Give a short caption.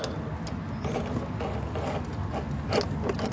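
Radio-controlled scale crawler climbing a dirt slope.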